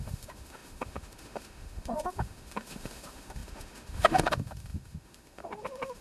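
Chickens clucking close by in two short runs, among scattered small clicks and taps. A louder, brief noise comes about four seconds in.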